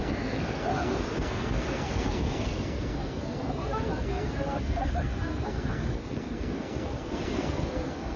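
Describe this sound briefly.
Ocean surf breaking and washing up the beach on a rising tide, a steady rushing noise with low rumble, with wind buffeting the microphone. Faint distant voices are in the background.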